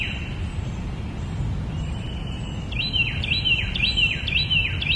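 A songbird singing: a long steady whistled note, then a run of five quick down-slurred whistles, over a steady low outdoor rumble.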